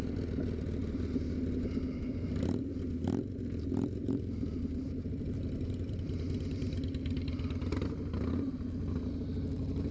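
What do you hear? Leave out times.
Two motorcycles running while riding in town: the BMW R100's boxer twin close by, and the 2007 Harley-Davidson Night Train's V-twin exhaust just ahead. The drone is steady.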